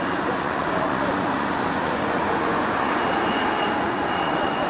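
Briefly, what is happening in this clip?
Steady rushing noise of town road traffic heard from high above, unbroken and even throughout.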